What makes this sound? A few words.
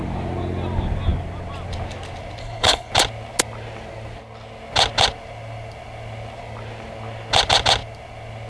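airsoft gun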